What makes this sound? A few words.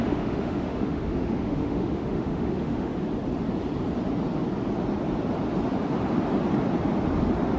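ocean waves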